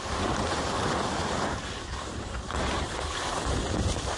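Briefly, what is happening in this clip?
Skis hissing and scraping through snow in a run of turns.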